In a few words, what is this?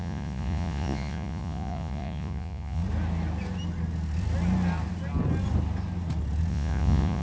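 jeep engine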